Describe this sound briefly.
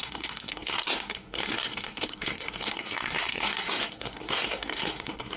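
Foil wrapper of a Panini Spectra basketball card pack being torn open and crinkled in gloved hands.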